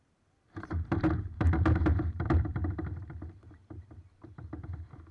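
A burst of knocking and rattling from the kayak and fishing gear over a low rumble as the angler sweeps the rod back and reels. It starts about a second in, is busiest for the next two seconds, then thins out.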